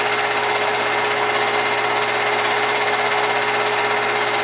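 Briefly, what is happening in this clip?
Home-movie film projector running: a steady mechanical whirr with a constant hum, unchanging throughout.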